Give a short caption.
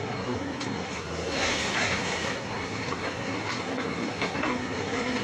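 Tata Hitachi excavator working: its diesel engine runs with a steady drone and a faint hydraulic whine.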